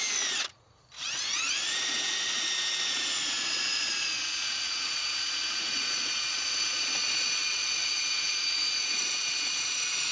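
DeWalt 20V MAX XR cordless drill boring into pumpkin flesh: a short burst, a brief stop, then from about a second in a long steady run. Its whine climbs as it spins up, then settles a little lower as the bit bites.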